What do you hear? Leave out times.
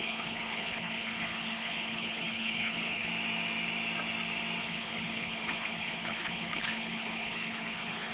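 Steady low electrical mains hum.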